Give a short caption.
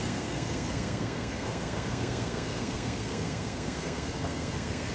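Steady rushing noise with a low rumble underneath, even throughout, with no distinct events.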